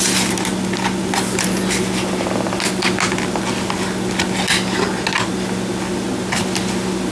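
Scattered light clicks and taps of hands handling the plastic shell of a DJI Phantom 2 Vision quadcopter, one sharper click a little under four and a half seconds in, over a steady low electrical hum.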